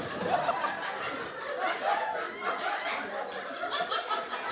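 A group of people laughing and calling out over one another.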